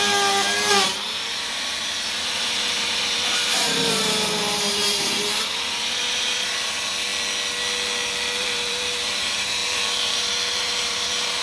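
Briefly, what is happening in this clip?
Dremel rotary tool with a cut-off wheel whining at high speed as it cuts the acrylic aircraft canopy, its pitch wavering as the wheel bites.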